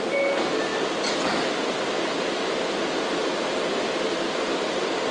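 Steady hiss of an R179 subway car's ventilation while the train stands at the platform. The door chime fades out just under a second in, and a single sharp clunk comes about one and a half seconds in as the doors close.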